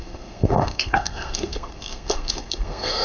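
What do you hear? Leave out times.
Close-miked chewing and biting of coriander fried chicken, rice and cucumber by hand: wet mouth smacks and crunching, with many sharp clicks.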